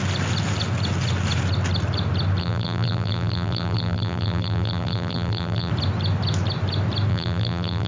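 Outdoor wildlife sound: a rapid, even series of short chirps, about five a second, over a steady high-pitched whine, with a faint low rumble beneath.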